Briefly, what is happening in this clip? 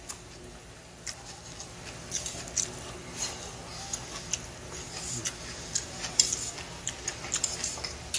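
Close-miked eating sounds: chewing and wet mouth smacks on mouthfuls of barley bibimbap, with a spoon and chopsticks clinking against a stainless steel bowl. Sharp clicks are scattered all through.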